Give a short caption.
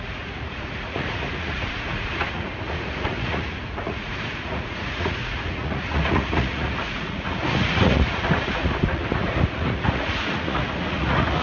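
Typhoon-strength wind gusting around a house and buffeting the microphone, with frequent knocks and rattles from the corrugated iron roof. The noise grows louder and comes in irregular surges.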